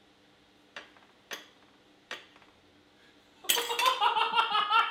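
Three light clinks of cutlery on a plate, then loud, hearty laughter bursting out about three and a half seconds in.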